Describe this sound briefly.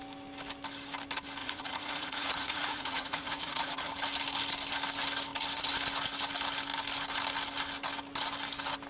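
Grain grinder running, grinding pressed black powder pucks down into grains with a continuous gritty noise.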